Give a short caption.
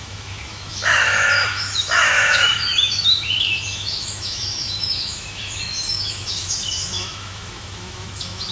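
Forest birdsong: small birds chirping and singing throughout.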